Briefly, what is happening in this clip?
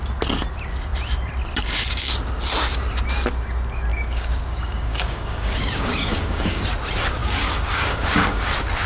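Rubbing and scraping of a carbon fishing pole being handled and fed out, with a few knocks, over a steady low rumble.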